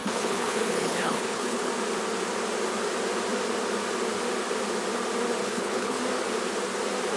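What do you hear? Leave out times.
A swarm of honeybees buzzing: a dense, steady hum that jumps abruptly in loudness at a few points.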